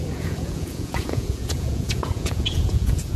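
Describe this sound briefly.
Tennis ball being hit back and forth with rackets and bouncing on a hard court: a series of sharp pops.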